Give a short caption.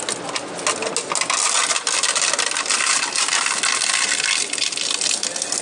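Hand-cranked plastic shredder, its meshing cutter wheels turned by a handle, chewing up plastic cups: a dense, irregular run of cracking and crunching plastic.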